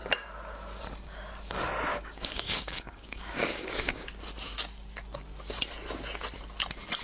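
Biting and chewing into the skin of a braised pork knuckle, a run of irregular mouth noises with scattered sharp clicks.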